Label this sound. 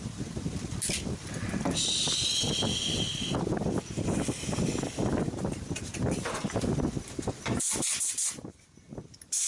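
air blow gun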